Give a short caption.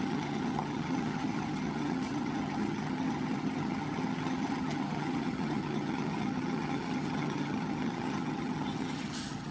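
Heavy road-construction machinery engines running steadily at a paving site.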